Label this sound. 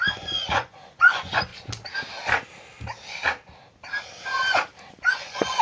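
dog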